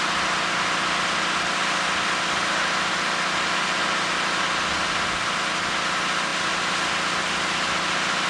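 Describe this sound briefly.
An engine idling steadily, a constant drone with an even hiss over it.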